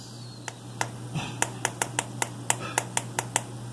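A quick run of a dozen or so sharp, light tapping clicks at uneven spacing, starting under a second in and stopping just before the end.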